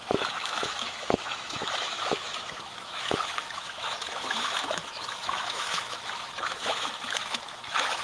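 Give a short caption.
A swimmer's arm strokes and kicks splashing in a pool.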